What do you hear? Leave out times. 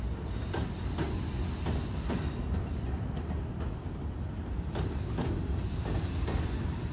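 Freight cars rolling past at speed: steel wheels clicking over rail joints over a steady low rumble.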